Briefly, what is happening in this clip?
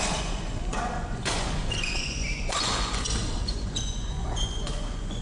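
Badminton rally: rackets smacking the shuttlecock in a series of sharp hits.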